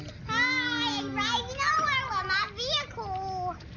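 Children's high-pitched, excited voices calling out in a hot tub, over the steady low rush of the bubbling jets.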